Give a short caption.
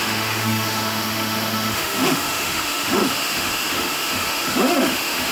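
FDM 3D printer running a print, its stepper motors whining at changing pitches as the print head moves.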